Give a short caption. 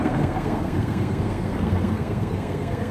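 Large-scale model train running on the track.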